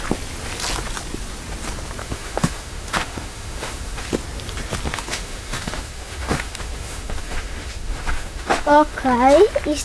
Capuchos Sintra, Lisbon, climb
Capuchos Convent, Sintra, Climbing rocks, leaves, children and adults talking